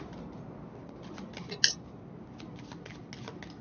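A deck of cards being shuffled and handled: faint scattered clicks of cards against each other, with one louder snap a little under two seconds in.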